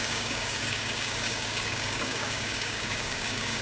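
Food frying in a pan, a steady sizzle with faint crackling.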